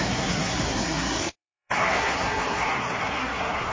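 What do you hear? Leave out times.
Diesel city buses running and pulling away from stops, engines rising in pitch as they accelerate, with a short air-brake hiss. The sound breaks off in several brief silences where separate recordings are cut together.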